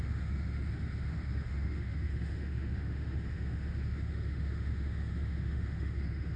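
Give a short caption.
A steady low rumble with no clear pitch, even in loudness throughout.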